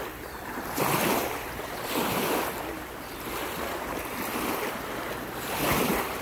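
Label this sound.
lake waves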